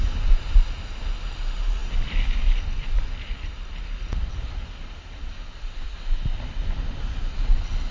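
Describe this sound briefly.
Wind buffeting the action camera's microphone in a fluttering low rumble, over the rush and fizz of shallow surf washing in and out.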